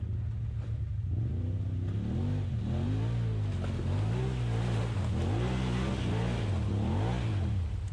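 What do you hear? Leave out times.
Side-by-side UTV engine revving up and down again and again as the machine claws over mud and rock, with a rush of spinning tyres throwing mud through the loudest stretch.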